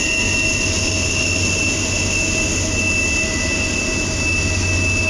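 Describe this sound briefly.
An Amtrak passenger train and a Norfolk Southern freight train passing each other on a sharp curve: a steady rumble of diesel locomotives and rolling wheels, with thin, steady high-pitched wheel squeal from the curve.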